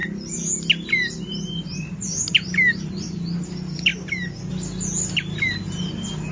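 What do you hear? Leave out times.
Caged tailorbird (prenjak coki) calling over and over.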